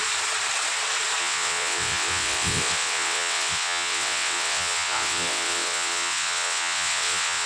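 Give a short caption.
Heavy rain pouring down steadily, a constant hiss of drops on paving, vehicles and roofs.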